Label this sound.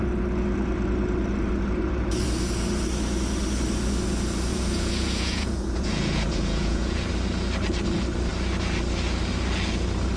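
welding arc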